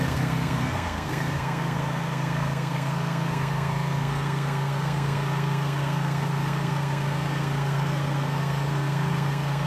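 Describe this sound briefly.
Briggs & Stratton 175cc OHV engine on a Craftsman pressure washer running fast and steady with the pump unloaded, which the owner says sends it to full throttle and makes it surge.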